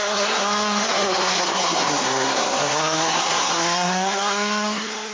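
Two-stroke chainsaw running at high revs while cutting into wood. Its note sags under load about halfway through, climbs back up, then fades out at the end.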